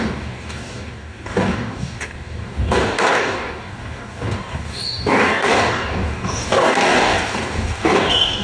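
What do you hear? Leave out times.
Squash rally: the ball cracks off rackets and thuds against the court walls again and again at an uneven pace, echoing in the court. Between the hits, court shoes squeak briefly on the hardwood floor.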